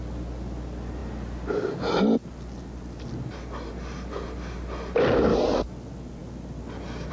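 A person's two loud, harsh gasping breaths, one about one and a half seconds in and one about four and a half seconds in, each cut off sharply.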